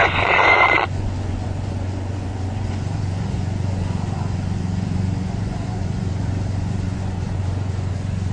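A burst of an unidentified UHF utility signal played through a handheld FM transceiver's speaker, broken and buzzy with a steady high tone in it, cuts off suddenly about half a second in. A faint steady low hum follows.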